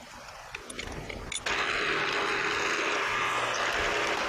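A sharp click about one and a half seconds in, then the benchtop mill-drill's motor and spindle running steadily.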